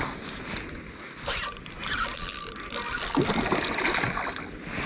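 Spinning reel whirring and clicking as line is worked on a hooked fish, starting abruptly about one and a half seconds in and running for about two and a half seconds. Wind rumbles on the microphone underneath.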